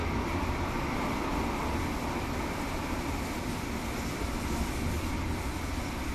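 Tram-train running along main-line railway track, heard from on board: a steady rumble of wheels on rail with running noise from the car. The sound cuts off suddenly at the end.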